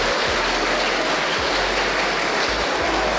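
Audience clapping steadily.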